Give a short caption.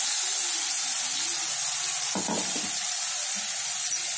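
Ground ginger, garlic and black pepper paste frying in hot oil.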